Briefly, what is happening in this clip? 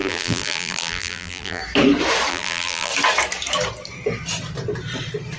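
Water splashing and dripping in a large aluminium basin as handfuls of green bean pods are swished, lifted out dripping and dropped back in during washing, with a few sharper splashes and clatters.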